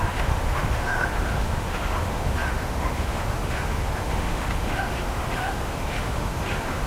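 Waterfowl calling: many short, brief calls scattered and overlapping, over a steady low rumble.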